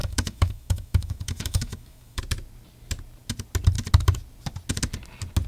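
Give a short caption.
Typing on the built-in scissor-switch keyboard of a 2021 14-inch MacBook Pro.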